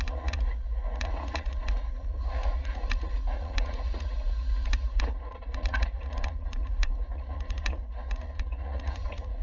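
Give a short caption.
An off-road vehicle crawling down a rocky trail, heard from a camera mounted on it: a steady low rumble with frequent sharp clicks and knocks.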